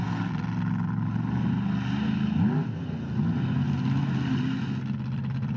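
Mega mud truck's supercharged big-block Chevy engine running, with a quick rev up and back down about two and a half seconds in.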